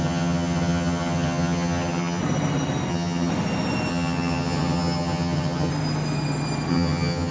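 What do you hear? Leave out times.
Front-loading washing machine on a 1200 rpm final spin, its motor and drum giving a steady high whine over a low hum.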